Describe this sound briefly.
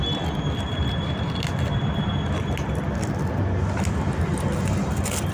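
A few sharp clicks and taps as a plastic shuttlecock tube and its cap are handled and opened, over a steady background hiss.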